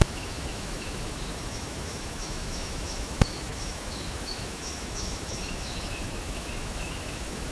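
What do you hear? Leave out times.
Steady outdoor hiss of forest ambience with birdsong.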